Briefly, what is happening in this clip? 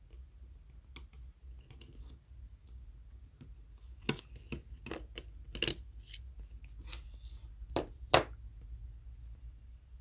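Small-tool handling sounds from an iPhone 13 disassembly: a precision screwdriver scraping and clicking on tiny screws, a nylon spudger prying under the logic board, and metal parts and screws tapped and set down on a hard surface. These come as scattered sharp clicks and taps.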